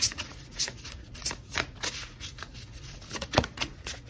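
Tarot cards being shuffled by hand: a run of short, irregular card snaps and riffles, with one sharper snap near the end.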